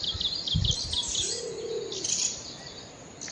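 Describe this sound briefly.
Birds calling and chirping.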